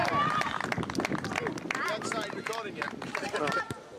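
Several voices shouting and cheering excitedly, mixed with scattered claps. The sound cuts off suddenly at the end.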